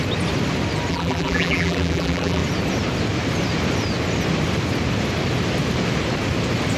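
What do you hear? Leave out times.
Waterfall pouring and river rapids rushing over rocks, a loud, steady noise.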